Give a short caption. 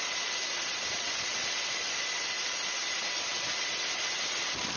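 Steady, even hiss of a hovering UH-60 Black Hawk helicopter as picked up on board, with a faint steady high tone.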